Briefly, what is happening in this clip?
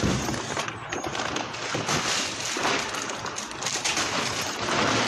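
Packaged food rustling and knocking together as someone rummages through a wheelie bin, in irregular bursts of crinkling and clatter.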